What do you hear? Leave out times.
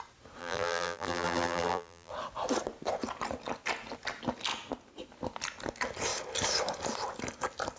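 A person eating ramyun noodles, slurping and chewing close to the mic, with chopsticks clicking on the aluminium pot lid. Several long, loud slurps stand out among the small clicks and mouth sounds.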